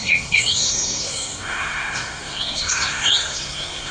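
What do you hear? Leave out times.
Several songbirds singing and chirping together: short repeated chirps from more than one bird.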